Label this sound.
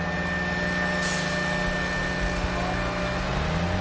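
engine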